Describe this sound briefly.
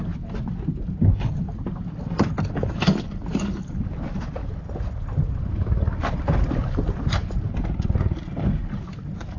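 Wind rumbling on the microphone aboard a small fibreglass fishing boat at sea, with scattered sharp knocks against the boat and water sloshing.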